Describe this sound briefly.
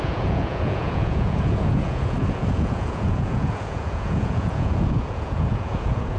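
Airbus A380's four Engine Alliance GP7200 turbofans at approach power as the airliner passes low on final approach.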